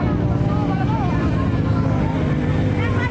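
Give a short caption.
Many motor scooters' small engines running together in a slow, crowded queue, a steady hum with the chatter of a crowd's voices over it.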